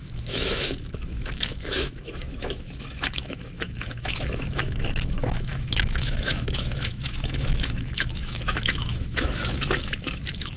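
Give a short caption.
Close-miked eating sounds: irregular bites, crunches and chewing.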